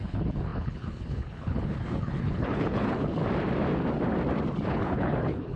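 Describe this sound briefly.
Wind rushing over a helmet-mounted camera's microphone as a BMX rider rides the track at speed, a loud, steady rushing noise.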